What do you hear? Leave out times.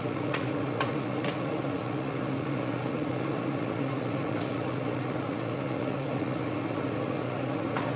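Steady motor hum of a kitchen vent fan running, with a few light clicks of a utensil against the pan as the gravy is stirred.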